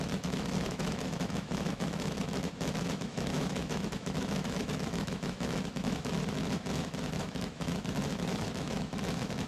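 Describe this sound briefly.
A continuous barrage of exploding firework rockets (Asturian voladores), the bangs so dense that they merge into one unbroken, loud rumble of crackling blasts with no pause.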